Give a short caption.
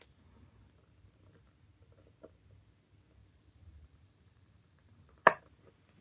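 Small metal clicks and taps of a screwdriver and tweezers working the ratchet and click of a Seiko 6138 chronograph movement as its mainspring is let down. Three sharper clicks stand out.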